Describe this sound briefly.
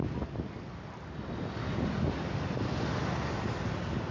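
Traffic noise heard from a moving motor scooter in busy street traffic of motorbikes and cars.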